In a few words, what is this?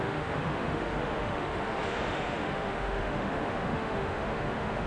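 rushing noise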